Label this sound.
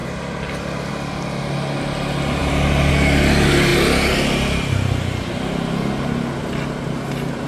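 motor vehicle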